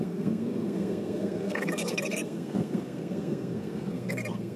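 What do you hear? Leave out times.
Cabin noise of a car driving slowly.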